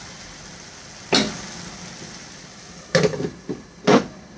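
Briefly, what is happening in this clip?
Peas and masala simmering in a nonstick pan with a faint sizzle, while a glass lid clinks against the pan a few times.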